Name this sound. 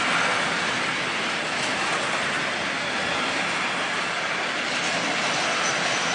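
freight train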